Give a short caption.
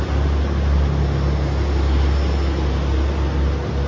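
Chizu Express HOT7000 series diesel express train pulling into the platform.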